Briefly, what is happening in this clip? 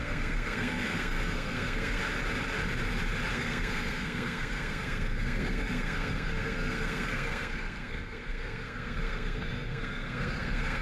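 Ski-Doo MXZ 850 snowmobile's two-stroke twin engine running hard under load as the sled climbs a snow slope.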